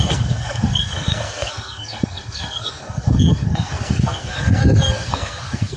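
Outdoor ambience: birds making short, repeated chirps, with gusts of wind buffeting the microphone.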